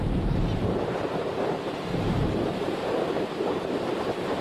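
Steady wind rumbling over the microphone on the deck of a moving ferry, with the wash of the sea against the hull.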